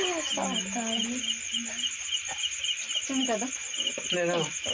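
Crickets chirping steadily in rapid, evenly spaced high pulses, with louder calls rising and falling over them, the strongest about four and a half seconds in.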